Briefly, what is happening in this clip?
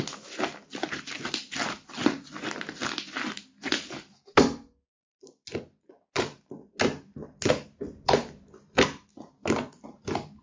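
Thick, glossy slime being poked and pressed with fingertips, giving a rapid, irregular stream of sticky clicks and pops.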